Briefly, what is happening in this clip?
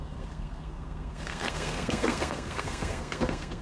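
Footsteps on stone paving.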